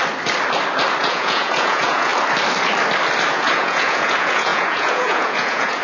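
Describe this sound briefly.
An audience applauding.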